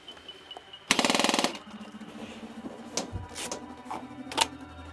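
Airsoft electric gun firing one short full-auto burst of just over half a second, followed by a few separate sharp clicks.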